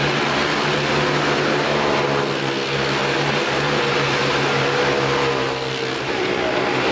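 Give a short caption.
Motorcycle engines running steadily as riders circle the vertical wall of a well-of-death drum.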